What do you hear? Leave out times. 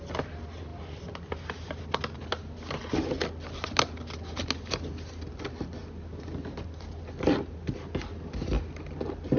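A sheet of origami paper being folded and creased by hand on a tabletop: irregular rustling and crinkling, with sharp scrapes and clicks as fingers press and run along the folds.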